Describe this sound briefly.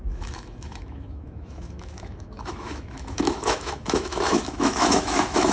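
A puppy crunching and biting ice cubes out of a stainless steel bowl.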